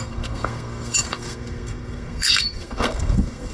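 Metal tools or brake parts clinking together as they are handled: three sharp clinks about a second apart, the last and loudest ringing briefly.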